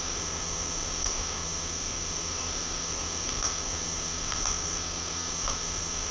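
Computer mouse button clicking, a few separate sharp clicks with a quick pair of clicks just before the end, over a faint steady hiss.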